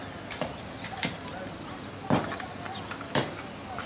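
Four sharp knocks at irregular intervals, the loudest a little past the middle.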